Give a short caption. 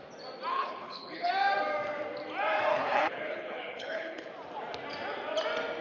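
Live sound of a basketball game in a school gym: players and spectators shouting and calling out, with a basketball bouncing on the hardwood floor now and then.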